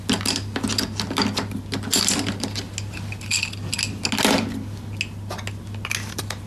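Plastic marker pens clicking and rattling against each other as a handful is gathered up: a run of light irregular clicks with louder clacks about two and four seconds in and again near the end, over a low steady hum.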